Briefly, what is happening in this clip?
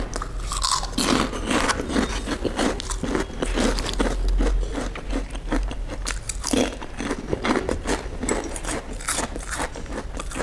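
Crunching and chewing of crispy fried snack chips, a rapid run of sharp cracks as the chips are bitten and broken up in the mouth.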